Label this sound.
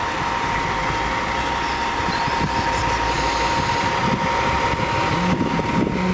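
car engine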